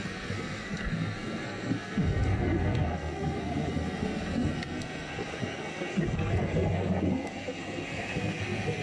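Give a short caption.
Scuba breathing recorded underwater.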